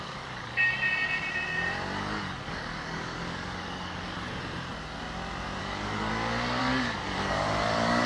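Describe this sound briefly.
KTM Duke 390's single-cylinder engine accelerating hard through the gears, its pitch climbing and falling back with each upshift.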